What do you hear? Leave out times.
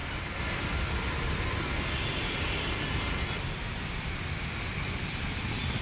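Road traffic on flooded city streets.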